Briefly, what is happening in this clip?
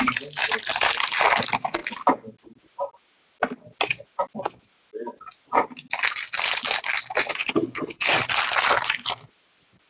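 Hockey card packs being torn open and their wrappers crinkled: three stretches of tearing and crinkling.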